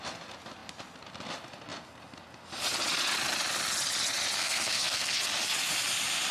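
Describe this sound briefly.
Ground fireworks going off.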